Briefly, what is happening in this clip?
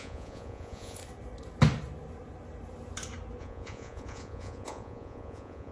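Metal clicks, clinks and scrapes of bolts and a hand tool being worked into a rear differential brace.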